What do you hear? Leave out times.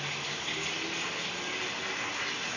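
Steady rush of water pouring in a stream from a tap into a large steel dough-mixer bowl full of wet dough.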